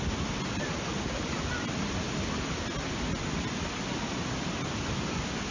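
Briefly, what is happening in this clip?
Waterfall and shallow cascades rushing.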